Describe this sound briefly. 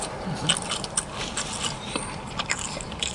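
A person chewing a big mouthful of steak sandwich close to the microphone, with scattered small wet clicks and smacks of the mouth.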